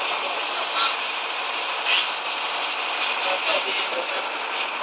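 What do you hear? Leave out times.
Motorboat underway on open sea: a steady rushing noise of engine, wind and water, with faint voices in the background.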